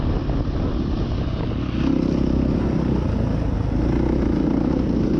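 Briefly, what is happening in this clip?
Enduro dirt bike's engine running while being ridden, heard close up from on board, its revs rising and falling with the throttle.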